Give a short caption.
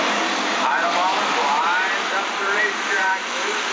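Hobby stock race cars' V8 engines running together on a dirt oval, the pitch rising and falling as the drivers rev them. A public-address announcer's voice is mixed in.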